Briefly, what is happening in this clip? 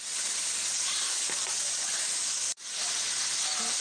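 Diced deer heart sizzling steadily as it fries in a pan.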